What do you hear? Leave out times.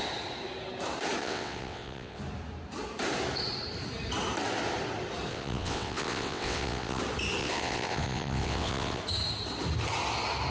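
Squash rally.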